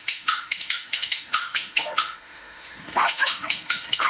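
Corgi barking in a rapid string of short, sharp barks, several a second. The barks break off briefly a little past halfway, then come back louder.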